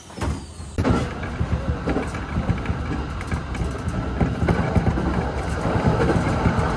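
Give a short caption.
The steady rumble of an electric train running at speed, heard from inside the carriage.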